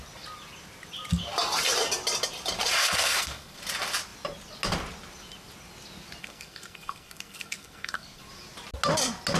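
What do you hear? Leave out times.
Duck eggs being tapped and cracked on the rim of a glass bowl and set down on a metal tray.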